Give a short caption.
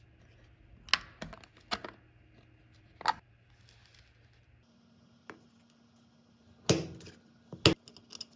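Small 3D-printed plastic parts clicking and tapping against each other as they are handled and snapped together. The clicks are irregular.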